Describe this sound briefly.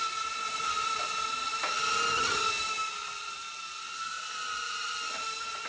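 Tiny Whoop Inductrix FPV micro quadcopter's brushed motors and propellers whining high and steady in flight, the pitch wavering slightly.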